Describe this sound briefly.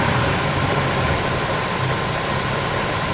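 Steady mechanical hum with an even hiss and a thin, steady high tone, unchanging throughout.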